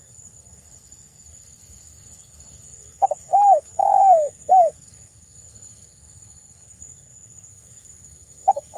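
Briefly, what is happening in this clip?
Spotted dove cooing.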